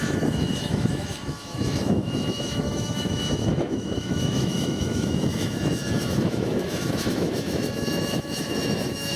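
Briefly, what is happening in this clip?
Nitro-engined Align T-Rex 600 RC helicopter flying: a steady high engine-and-rotor whine that rises and falls a little in pitch as it manoeuvres, over a low rushing noise.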